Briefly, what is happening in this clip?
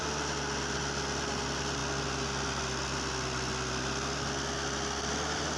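Engine of a homemade Cambodian farm truck running steadily, with a whine that wavers slightly in pitch.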